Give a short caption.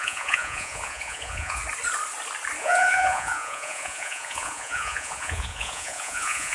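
Rainforest ambience: a dense, unbroken texture of short chirps and calls under a high hiss.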